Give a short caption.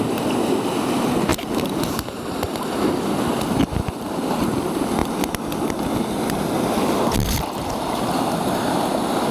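River rapids rushing and splashing around an inflatable whitewater raft, a steady churning of water.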